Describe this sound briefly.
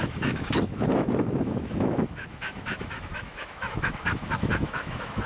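Dogs panting close by, a quick, rhythmic huffing.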